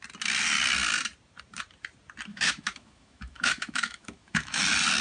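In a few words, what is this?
tape runner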